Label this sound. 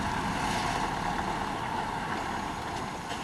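mixer truck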